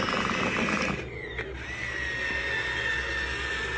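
Small electric motor and plastic gears of a remote-control transforming Batmobile robot toy running as it unfolds from car to standing robot. A fast rattling gear grind lasts about a second, then gives way to a steady high whine.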